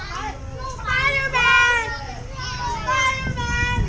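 Children's high-pitched voices shouting and calling out, loudest a little under two seconds in, over a steady low rumble.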